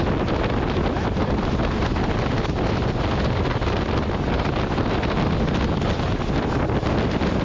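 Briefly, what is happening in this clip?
Steady wind buffeting the microphone on a motor launch under way, with the rush of water and the boat's engine beneath it.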